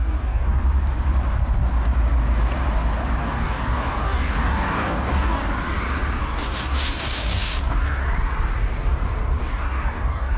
Foerstrova, Brno-Žabovřesky, Česko - sounds of nature